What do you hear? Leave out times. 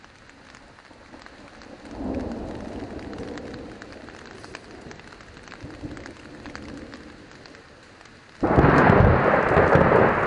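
Thunderstorm heard from inside a tent.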